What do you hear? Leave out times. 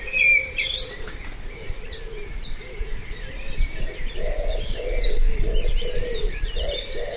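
Dawn chorus field recording: many birds chirping and trilling at once.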